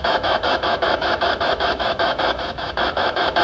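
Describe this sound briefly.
PSB7 spirit box sweeping through radio frequencies: a steady hiss of static chopped into rapid, even pulses.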